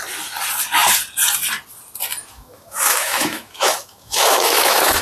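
Saree fabric rustling and swishing as it is unfolded and handled, in several bursts, the loudest near the end.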